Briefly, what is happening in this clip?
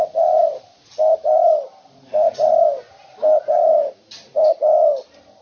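Spotted dove cooing.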